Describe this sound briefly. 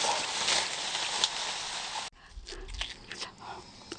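Close-up sounds of someone biting into and chewing mango flesh: dense, loud, crackly mouth noises with many small clicks.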